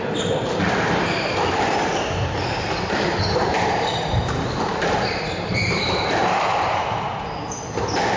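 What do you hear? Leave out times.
Squash rally in an echoing hall: the ball smacks off rackets and the court walls again and again, with short shoe squeaks on the court floor over a steady murmur of spectators.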